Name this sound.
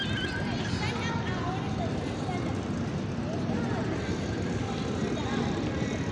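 voices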